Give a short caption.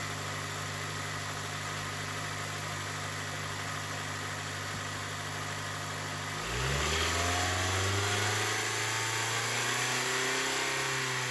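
A 2006 Acura TSX's 2.4-litre i-VTEC DOHC four-cylinder engine, running nice and strong, idling steadily.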